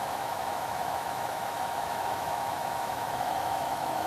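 A steady fan whir with a thin, faint whine running through it.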